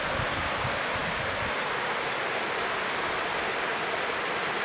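Steady rushing of water spilling over a dam and churning in the gorge below.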